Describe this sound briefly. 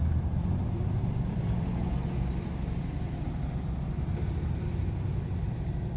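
Heavy diesel engines of a truck-mounted crane and a truck running steadily while the crane hoists a shipping container.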